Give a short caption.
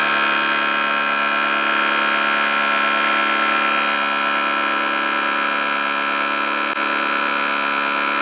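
Air Lift WirelessONE onboard air compressor running steadily, pumping the truck's air-spring suspension up toward its 50 psi set point.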